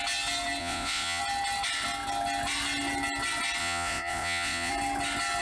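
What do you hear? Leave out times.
Asturian bagpipe (gaita) playing, its steady drone and chanter notes setting in suddenly and sounding loud and continuous.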